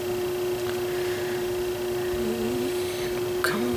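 A steady, faint hum at one pitch under quiet room tone. A brief faint murmur comes about halfway, and a soft click comes near the end.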